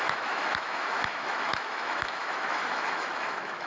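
Audience applauding, with one person's louder single hand claps standing out about twice a second; these stop about halfway through and the applause dies down near the end.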